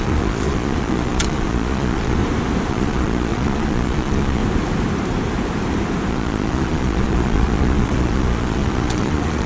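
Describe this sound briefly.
Wind buffeting the microphone as a steady, uneven low rumble, over the rush of river water.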